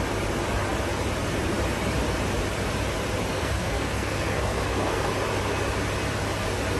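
Pet grooming blow dryer running, a steady rush of air from its hose aimed at a puppy's fur.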